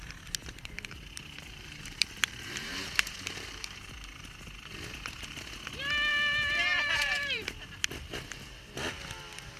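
Trials motorcycle being hopped and balanced on concrete blocks: short engine blips and sharp knocks of tyres and chassis landing on concrete. From about five and a half seconds in comes a loud, high, wavering held yell lasting about a second and a half, falling away at its end.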